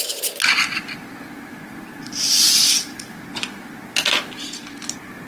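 Light clicks and taps of stiff white card parts and small tools being handled and set down on a cutting mat. There is a brief swish about halfway through and a sharper double click near the end.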